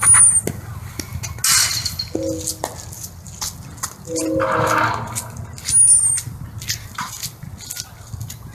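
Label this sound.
cricket ball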